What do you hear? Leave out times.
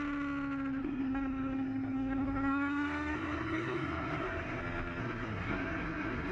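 Racing sport bike's engine at high revs, heard from on board the bike: a loud, steady engine note that rises and falls with the throttle.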